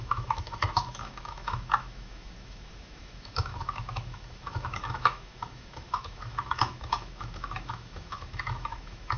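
Typing on a computer keyboard: quick runs of keystrokes, with a short pause about two and a half seconds in.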